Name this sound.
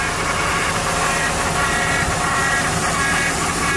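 car engine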